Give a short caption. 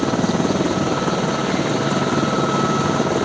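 AH-64 Apache attack helicopter running at low hover: the rapid beat of its main rotor over the steady high whine of its twin turboshaft engines.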